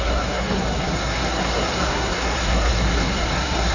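Steady low diesel rumble of an approaching freight train's GE ES44AC locomotives.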